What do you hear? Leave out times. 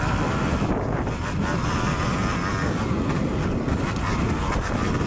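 Kawasaki KX250 motocross bike engine running hard under throttle while riding a dirt track, its pitch wavering with the throttle, mixed with heavy wind rumble on the mounted microphone.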